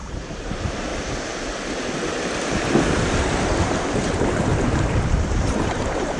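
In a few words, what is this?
river water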